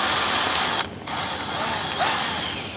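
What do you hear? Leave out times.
Power drill boring holes through the metal plate of an LED bulb. It runs in long stretches with a few short stops, and its pitch dips and rises briefly in the first stretch.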